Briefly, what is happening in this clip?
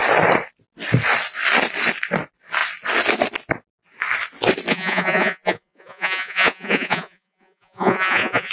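A thin metal ear-cleaning tool scrapes and scratches inside the ear of an ear-shaped binaural microphone, heard very close and loud.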